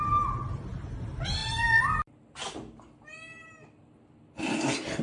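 Ginger kitten meowing in two long, siren-like wails, the second rising in pitch and cut off suddenly. Then a single shorter cat meow, and a brief rush of noise near the end.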